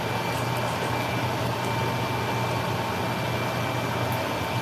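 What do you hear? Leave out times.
Omelette egg mixture sizzling steadily in a frying pan, with a few small pops, over a constant hum.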